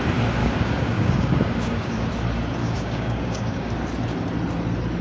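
Rooftop air-conditioning equipment running: a steady low hum under an even rushing of air.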